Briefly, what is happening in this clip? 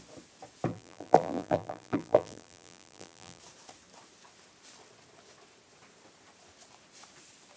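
Jacob sheep and their lambs in a straw-bedded pen.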